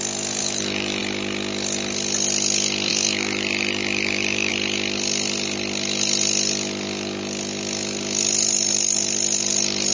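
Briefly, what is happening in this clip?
Homemade hot-air rework station running: its blower motor gives a steady hum.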